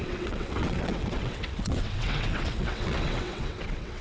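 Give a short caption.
Mountain bike rolling fast down a rocky dirt trail: a continuous low rumble and rattle of tyres and frame over the ground, mixed with wind noise.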